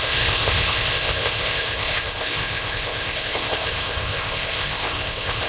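Steady sizzling hiss over a low, constant hum, from a pot of stewed chicken left simmering uncovered on the stove.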